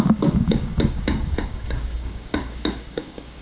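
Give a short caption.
Knife cutting into a baked eggplant parmesan, clicking and knocking against the baking dish.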